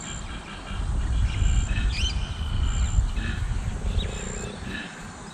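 Bush ambience at dusk: birds chirping and trilling, and a short high note repeating about every second and a half. A low rumble from about a half to three and a half seconds in is the loudest part, and a low pulsing animal call starts about four seconds in.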